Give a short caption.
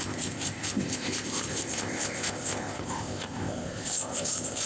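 Knife blade scraping the scales off a spotted scat on a wooden chopping block.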